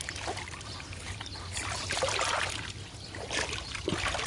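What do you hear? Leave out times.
Shallow muddy water splashing and trickling as fish are caught by hand, with irregular sloshes throughout.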